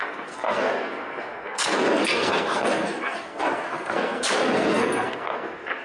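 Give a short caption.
Sporadic gunfire in a firefight.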